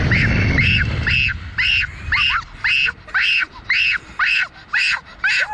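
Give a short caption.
Two young riders on a Slingshot reverse-bungee ride screaming and yelling, with wind rumbling over the ride's on-board microphone.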